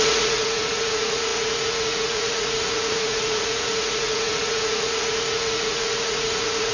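Steady test-pattern tone over TV static hiss. The hiss is loud at first and settles to a lower, even level after about a second.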